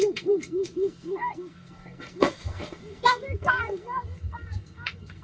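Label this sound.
human voice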